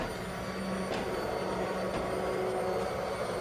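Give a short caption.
Electric immersion (stick) blender running in a pan of creamy soup: a steady motor hum, with sharp knocks of the blade guard against the pan.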